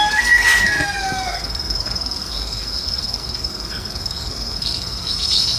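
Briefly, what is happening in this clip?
Insects trill steadily on one high note.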